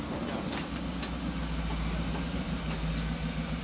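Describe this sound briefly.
Rock crawler's engine running at low, steady revs as the vehicle creeps over boulders.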